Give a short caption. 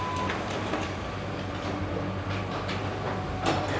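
Office printer of an Espresso Book Machine printing the pages of a book block.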